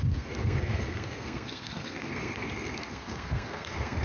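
Footsteps through grass, with a few soft low thuds, over faint outdoor ambience.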